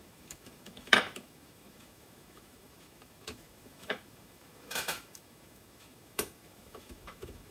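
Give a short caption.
Scattered small clicks and taps of plastic and circuit-board parts being handled and pressed together as a Sharp PC-1251 pocket computer is reassembled.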